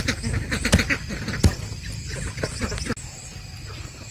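Knife chopping food on a cutting board: three sharp chops about three-quarters of a second apart in the first half, the last one the loudest.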